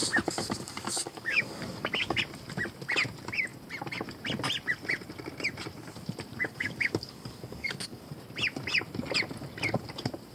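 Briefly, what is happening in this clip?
A brood of Pekin ducklings peeping, many short high calls overlapping.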